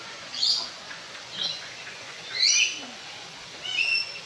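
Bird calls: short high chirps repeated about once a second, five in all.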